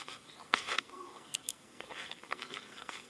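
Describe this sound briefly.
Breadcrumb-coated chicken cutlets being set one by one into a plastic tub: a string of light clicks and knocks against the plastic, with brief scuffing.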